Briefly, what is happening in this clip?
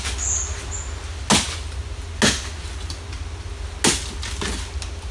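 Chopping strikes on nipa palm stems.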